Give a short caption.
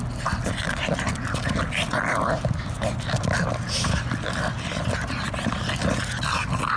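Two dogs, a Boston terrier and a small short-haired dog, playing rough over a basketball: a string of short, irregular dog noises and hard breaths, with the ball and paws scuffing on the asphalt.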